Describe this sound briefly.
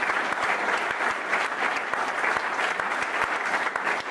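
Theatre audience applauding steadily at a curtain call, with the cast on stage clapping along.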